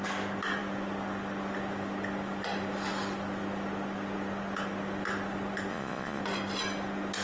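Metal knife clinking and scraping against a ceramic plate while cutting through a cake: scattered sharp clicks, about nine in all, with the loudest cluster near the end, over a steady low hum.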